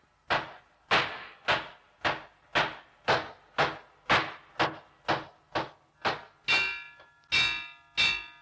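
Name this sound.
semantron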